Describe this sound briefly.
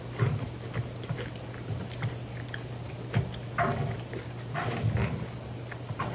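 Close-up eating sounds: chewing and mouth smacks, with a plastic fork clicking and scraping in a plastic bowl of mashed potatoes.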